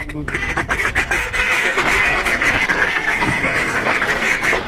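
A flock of waterfowl calling, with many short overlapping calls running on without a break. A brief low tone sounds at the very start.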